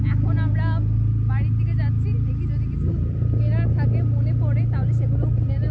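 Steady low drone of a motorbike or scooter engine and road rumble while riding, with people talking loudly over it.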